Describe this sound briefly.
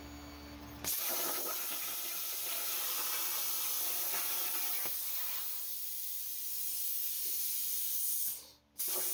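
Plasma cutter on a CNC table cutting sheet steel.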